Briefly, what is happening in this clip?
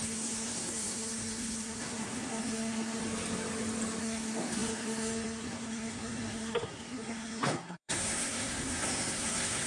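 JAESPA horizontal band saw running unloaded: its electric motor and hydraulics give a steady hum with a constant low tone and a hiss.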